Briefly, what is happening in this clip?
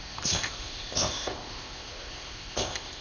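Pneumatic piston filling machine worked by hand.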